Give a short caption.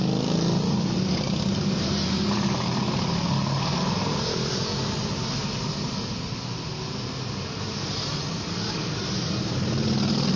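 A convoy of motorcycles riding past one after another inside a road tunnel, their engines running in a continuous loud drone.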